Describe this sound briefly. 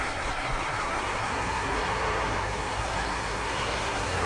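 Südostbahn Traverso electric multiple unit (a Stadler Flirt) running across a stone-arched viaduct, heard from a distance as a steady, low rumbling noise that swells and fades a few times.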